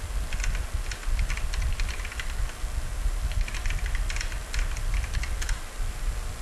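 Computer keyboard typing: two bursts of quick keystrokes about a second apart as a username and then a password are entered.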